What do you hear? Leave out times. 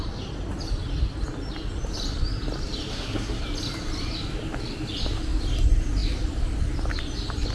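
Small birds chirping, many short high downward-sliding chirps repeating over and over, over a steady low background rumble.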